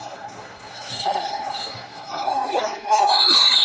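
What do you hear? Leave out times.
Basketball bouncing on a hardwood gym floor, a few separate bounces, with players' voices echoing in the large gym.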